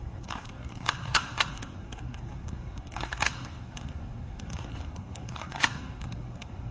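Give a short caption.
A 3x3 Rubik's Cube being turned by hand.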